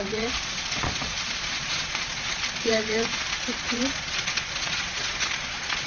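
Egg fried rice sizzling steadily in a hot oiled frying pan as a spatula stirs it, with a knock of the spatula against the pan about a second in.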